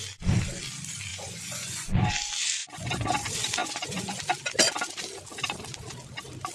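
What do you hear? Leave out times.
Chicken pieces sizzling in hot oil in a heavy pan as they are stir-fried, a steady hiss.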